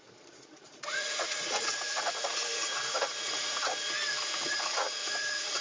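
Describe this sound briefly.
Cured expanding foam being scraped and broken out of a fibreglass boat compartment: a long run of small scratching, crumbling and clicking sounds.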